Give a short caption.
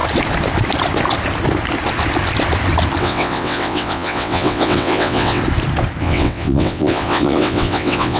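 Kayak paddle strokes in calm canal water: the blades dip and splash irregularly, and water drips and trickles off them between strokes.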